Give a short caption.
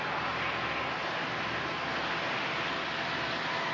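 EMD diesel locomotives running close by, with a deep engine rumble and a whine that glides slightly in pitch.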